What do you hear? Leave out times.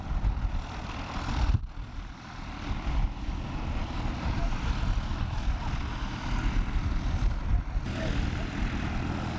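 Aircraft engines running steadily with a strong low rumble.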